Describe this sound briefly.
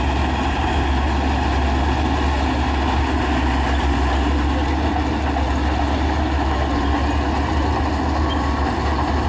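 Tracked rice combine harvester running steadily as it cuts standing paddy, growing gradually louder as it comes closer.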